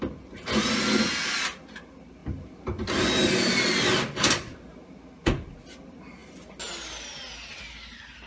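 Power drill driving screws into cement board: two bursts of the motor whining, each about a second long, with knocks and clicks between them. Near the end a long whine falls in pitch.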